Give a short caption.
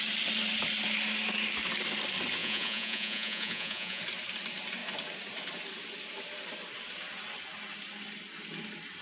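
N scale model train running along the track.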